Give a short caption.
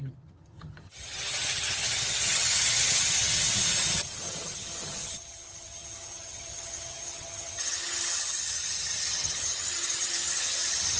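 Electric angle grinder with a sanding disc working the rusty steel head of a hand adze: a steady motor whine over a grinding hiss. The pitch dips and wavers as the disc bears on the metal, and the sound cuts off and restarts abruptly several times.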